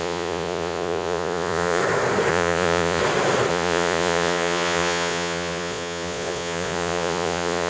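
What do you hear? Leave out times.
Ocean surf breaking and washing up the beach, a steady rush.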